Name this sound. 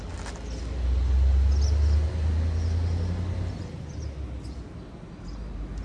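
wind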